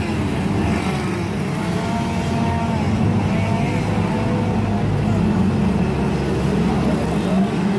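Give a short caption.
Chainsaw engines running steadily, with crowd voices over them.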